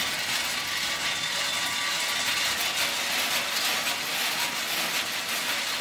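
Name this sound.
vibrating feeder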